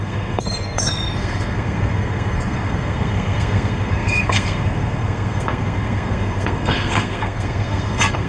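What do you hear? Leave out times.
Heavy truck engine running steadily at idle.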